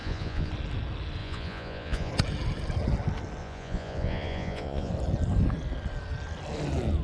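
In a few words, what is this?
wind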